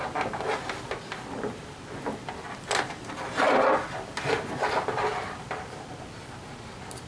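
Handling noise of cylindrical 18650 lithium-ion cells and wire leads: light clicks and rubs as the cells are handled and stacked end to end, with a sharp click about three seconds in and a louder brief rub just after.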